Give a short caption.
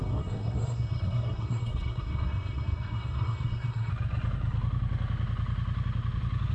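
Triumph Speed Twin 900's parallel-twin engine running at low, steady revs, with road and wind noise from the moving motorcycle.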